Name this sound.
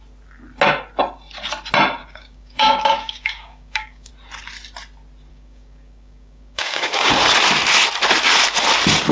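pouring liquid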